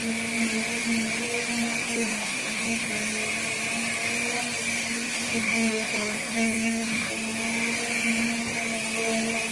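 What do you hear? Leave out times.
Random orbital sander running steadily on a car fender, a steady hum with a higher whine above it.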